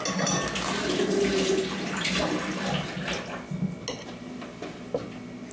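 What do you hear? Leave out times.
Metal spoon scraping and clinking against a glass as juicy chopped fruit salad is spooned in, with soft wet shuffling of the fruit pieces.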